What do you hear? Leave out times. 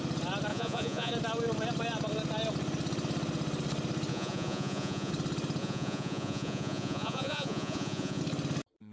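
Small outrigger boat's engine running steadily under way, with a man's voice heard over it at times.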